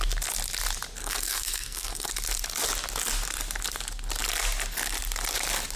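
Foil wrapper of a Bowman Jumbo baseball card pack being torn open and peeled back by hand: a dense, irregular run of sharp crinkles and crackles.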